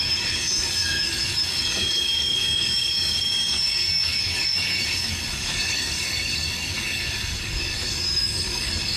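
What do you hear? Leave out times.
Loaded rock hopper cars of a freight train rolling through a curve, their wheels squealing in several high, shifting tones over a steady rolling rumble.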